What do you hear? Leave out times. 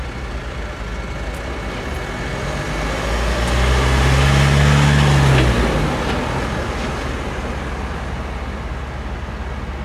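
Fire service pickup truck driving past.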